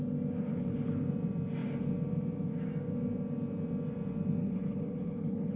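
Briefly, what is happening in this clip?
Dark ambient drone: a low, steady hum with a few held tones over a rumbling undertone and faint hissing swells.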